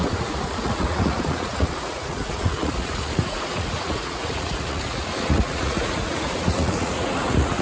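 Wind buffeting the microphone, with gusty low rumble, over the wash of water along a sailboat's hull while under way.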